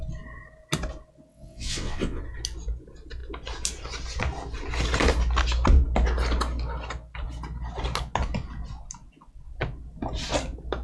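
Trading cards and cardboard hobby boxes being handled and slid across a tabletop mat: irregular soft clicks, taps and rustles.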